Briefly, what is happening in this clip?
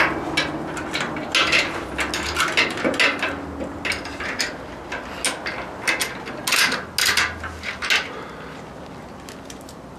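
Irregular metallic clinks and taps of a wrench, bolts and washers as a motorized bicycle's chain tensioner is fitted to the frame and its bolts tightened.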